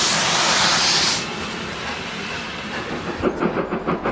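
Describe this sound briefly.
Steam locomotive: a loud hiss of escaping steam.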